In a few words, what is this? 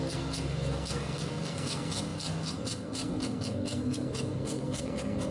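metal scraping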